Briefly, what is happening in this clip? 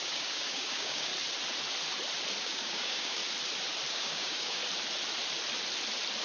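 Shallow, fast-flowing river rushing steadily over rocks, a loud even noise.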